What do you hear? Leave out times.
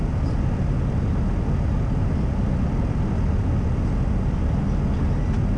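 Airbus A320 in flight: a steady, even rush of airflow and jet engine noise, heard from on board.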